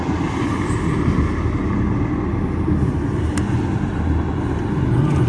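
Steady road and engine noise of a moving car, heard from inside the cabin, with a single short click about three and a half seconds in.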